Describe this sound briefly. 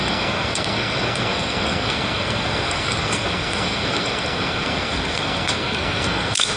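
A twig fire burning in a small Bushbuddy wood-gas stove.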